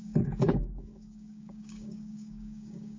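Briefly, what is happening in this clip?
A steady low hum, as of a small motor.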